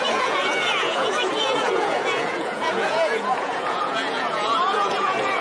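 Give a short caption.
Many voices chattering at once, overlapping so that no single speaker stands out: spectators on the touchline and young rugby players on the field.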